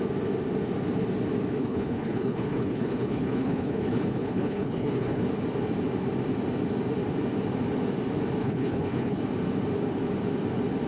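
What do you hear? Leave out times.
Textile mill machinery running with a loud, steady, even drone and no breaks, as yarn winds from the bobbins.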